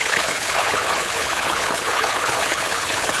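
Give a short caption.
Water running from a pipe into a large aluminium basin, splashing over raw whole chickens as they are rinsed and rubbed by hand.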